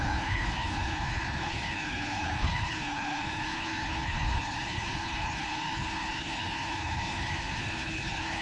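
GEPRC Cinelog35 6S cinewhoop FPV drone in flight, its brushless motors and ducted propellers giving a steady whine whose pitch dips and rises slightly with throttle changes.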